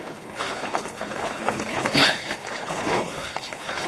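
Mountain bike rolling down a dirt and gravel trail: steady tyre noise with many small clicks and rattles from stones and the bike. A brief faint voice comes about two seconds in.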